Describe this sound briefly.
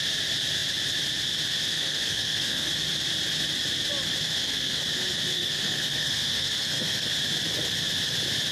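Steady insect chorus: a continuous, unchanging high-pitched drone.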